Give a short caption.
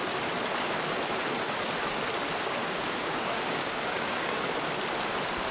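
Small mountain stream rushing and splashing over rocks, close by and steady.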